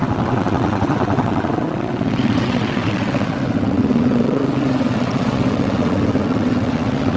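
Quad bike (ATV) engines running; from about one and a half seconds in, one quad's engine revs up and down as it drives through a stream, with water splashing.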